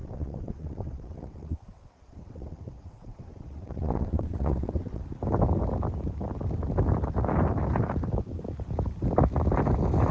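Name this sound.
wind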